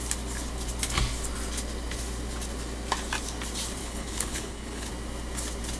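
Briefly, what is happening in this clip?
Trading cards being handled by gloved hands: scattered soft clicks and rustles at irregular moments as cards are slid off the stack and shown one at a time, over a steady low hum.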